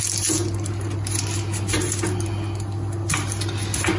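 A hand smoothing a greaseproof paper liner into the base of a greased round cake tin: faint paper rustling with two light clicks near the end, over a steady low hum.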